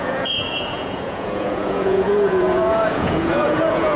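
A referee's whistle blows once, short and shrill, about half a second in, signalling the start of the wrestling period. Shouting voices from the crowd and coaches follow, with long held calls.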